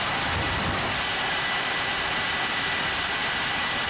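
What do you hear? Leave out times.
F/A-18 jet engines running steadily.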